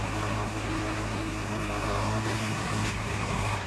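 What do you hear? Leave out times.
A heavy vehicle's engine idling steadily, its sound changing abruptly several times.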